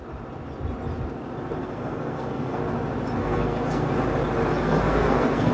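Tractor engine running steadily and growing gradually louder as it draws nearer.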